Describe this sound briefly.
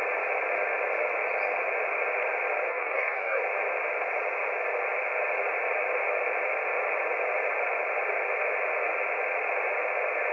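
Steady radio static hissing from a CB radio receiver on the 11-metre band, heard through the set's small speaker so it sounds narrow and thin.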